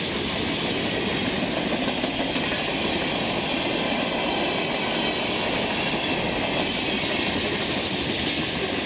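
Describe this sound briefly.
Freight train tank cars and covered hoppers rolling past, steel wheels clattering over the rail joints again and again above a steady rumble and hiss of wheels on rail.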